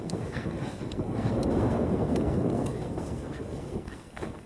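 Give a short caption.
Footsteps through long field grass.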